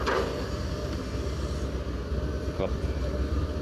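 Sumitomo hydraulic excavator's diesel engine running steadily with a low hum as it works a large bucket through mud. A short voice sound comes just after the start and another near the end.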